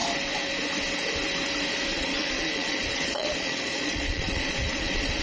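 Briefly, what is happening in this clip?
Washing in a bowl by hand.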